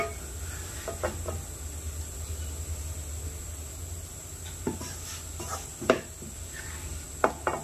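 Plastic spatula scraping and knocking against a non-stick frying pan and a ceramic plate as dry fried fish floss is scooped out of the pan, with several sharp taps spread through, the loudest about five and a half seconds in. A steady low hum runs underneath.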